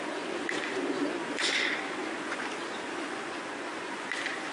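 Baseball thrown into leather gloves: three short, sharp pops, one under a second in, a louder one at a little under two seconds, and a faint one near the end, over a faint steady outdoor background.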